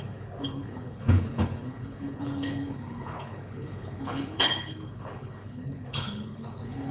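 Several short clinks and knocks of pots, dishes and utensils, the loudest about one and four and a half seconds in, over a steady low hum.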